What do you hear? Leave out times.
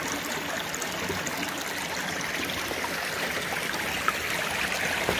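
Shallow mountain stream running over rocks and stones, a steady rush of water, with a few dull thumps now and then.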